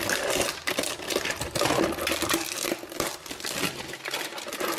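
Cardboard chocolate box being worked open by hand: irregular clicks, taps and scraping with some crinkling.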